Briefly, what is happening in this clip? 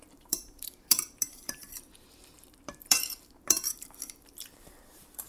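Metal forks clinking and scraping against plates of spaghetti, with chewing in between.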